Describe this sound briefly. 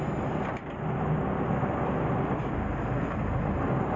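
Steady running of a fishing boat's engine under loud wind noise on the microphone.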